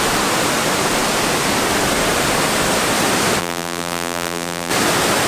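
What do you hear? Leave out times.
Waterfall rushing steadily: white water of a roughly 100-foot cascade pouring over rock into a deep pool.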